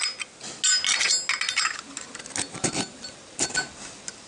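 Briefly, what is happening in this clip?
Metal clinks and scrapes of a Zippo-style lighter's insert being handled against its metal case.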